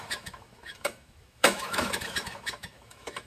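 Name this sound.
recoil starter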